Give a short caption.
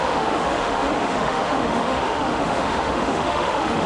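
Two coupled TGV Lyria high-speed trainsets passing at speed.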